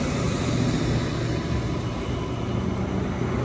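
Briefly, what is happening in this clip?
Adelaide Metro 3000-class diesel railcar pulling away and accelerating.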